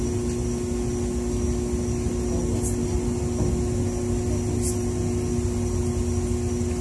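Steady hum with two constant tones over a low rumble, with two faint high ticks about three and five seconds in.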